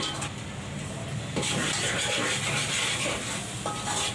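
A metal ladle stirs and scrapes spice masala frying in oil in a metal pot, with a light sizzle. The scraping strokes are strongest in the middle, and a short ringing clink of metal on metal comes near the end.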